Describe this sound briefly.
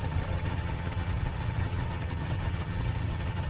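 Motorcycle engine running steadily at cruising speed, with steady wind and road noise.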